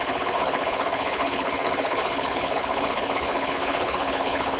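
Small model steam engine of a model steam launch, fed by a Kingdon vertical boiler, running steadily with a rapid, even mechanical beat.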